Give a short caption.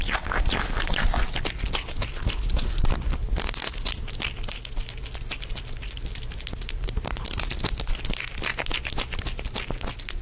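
A bushbaby (galago) nibbling and chewing a small piece of food right at a clip-on microphone: a close, steady run of small crunching clicks and tearing sounds.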